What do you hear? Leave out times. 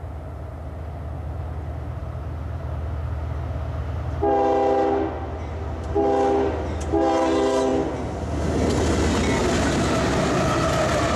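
CSX freight train.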